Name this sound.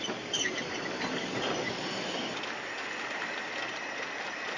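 steam locomotive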